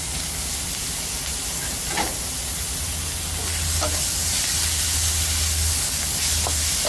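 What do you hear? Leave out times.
Pork, onion, garlic, ginger and tomato sizzling steadily in a hot wok, stirred with a wooden spatula that scrapes and knocks against the pan now and then.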